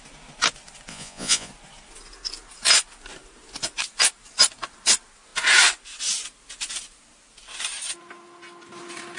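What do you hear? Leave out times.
A metal blade scraping and picking at a small corroded metal part, giving a scattered run of sharp clicks and short scrapes.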